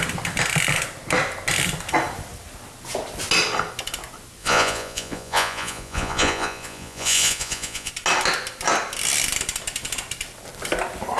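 Metal tool clinks and quick runs of clicking as bicycle pedals are snugged down on their threads with a wrench at the cranks.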